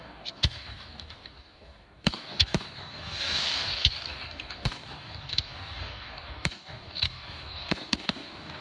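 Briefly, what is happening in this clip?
Aerial fireworks shells bursting: a dozen or so sharp booms at uneven intervals over a low rumble.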